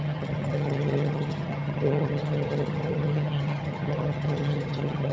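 A mongoose eating raw chicken from a stainless steel bowl, with faint irregular feeding sounds over a steady low hum. One sharp clink near the end is the loudest sound.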